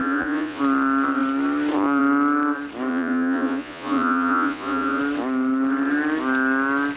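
Banded bullfrogs (Kaloula pulchra) giving loud, deep bellowing calls one after another, about one a second, several frogs calling against each other in a chorus.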